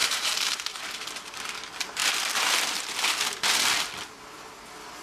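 Masking paper and plastic sheeting crinkling as it is peeled off a freshly painted plastic car interior panel while the paint is still wet. There are two bursts of crackly rustling, the second ending about three and a half seconds in, followed by a quieter stretch.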